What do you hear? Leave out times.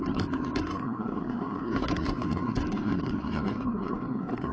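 Riding noise from a moving bicycle: a loud, steady noise with a constant tone running through it, broken by frequent short clicks and knocks.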